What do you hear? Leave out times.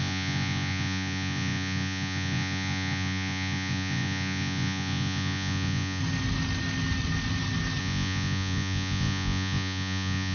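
Electric kitchen machine running its rotating drum grater attachment, grating nuts: a loud, steady motor hum with a thin constant whine above it.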